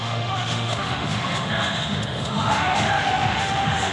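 Basketball game sound in an arena: a steady wash of crowd noise with a basketball bouncing on the hardwood court.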